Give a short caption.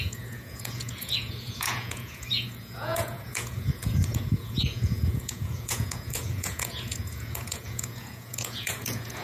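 Blue-fronted amazon parrot eating a red guava: many sharp clicks of its beak biting into the fruit at irregular intervals, with a few soft, short chirps.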